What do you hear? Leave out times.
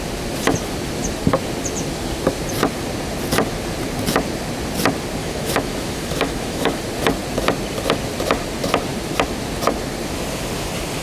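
Knife chopping vegetables on a cutting board.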